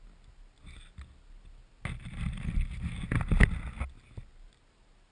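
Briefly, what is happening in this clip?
Handling noise on an action camera.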